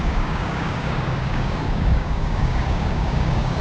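Strong wind buffeting the microphone in a steady low rumble, over waves breaking on a sandy shore.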